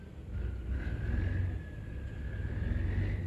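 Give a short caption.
Cargo boat's diesel engine running through throttle changes while the boat turns around.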